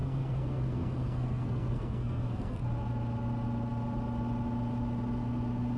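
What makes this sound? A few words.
motorcycle engine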